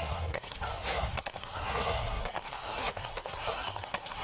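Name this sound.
rifle gunfire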